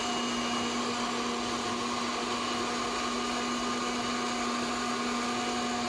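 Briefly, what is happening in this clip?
Osterizer blender running, its motor humming steadily as it blends a watery mix of chopped vegetables.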